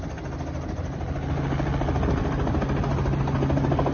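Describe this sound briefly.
Small two-blade Robinson helicopter coming in to land, rotor and engine running with a steady low hum.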